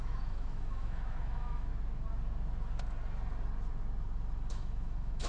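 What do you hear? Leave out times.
Car engine idling, a steady low rumble heard from inside the cabin, with three short sharp clicks.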